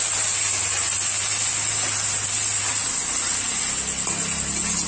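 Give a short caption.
Onion-tomato masala, with chilli powder just added, sizzling and frying in a kadai as it is stirred and scraped with a metal spoon.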